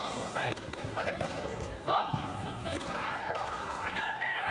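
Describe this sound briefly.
Busy gymnasium with many voices talking and calling out, under repeated thuds and knocks on the wooden floor.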